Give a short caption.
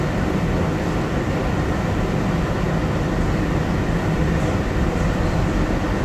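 Steady machinery rumble on board a ship whose main engine is running at half ahead, about 53 RPM.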